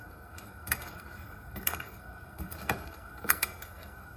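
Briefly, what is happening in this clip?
Metal ladle stirring crab curry in a non-stick pan, giving scattered light clicks and knocks at irregular intervals as it taps the pan and the crab shells.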